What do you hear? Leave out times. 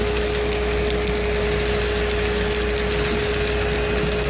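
Model train, a 485-series Yamadori set, running along the layout track.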